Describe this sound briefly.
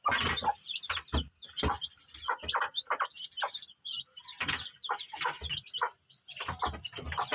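Aseel hens clucking softly over their newly hatched chicks while the chicks chirp almost without pause, in many short notes through the whole stretch.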